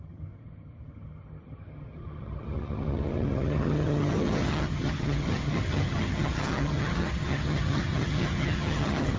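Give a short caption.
TGV high-speed train passing underneath at speed.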